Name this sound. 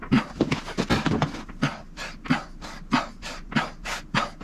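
breathing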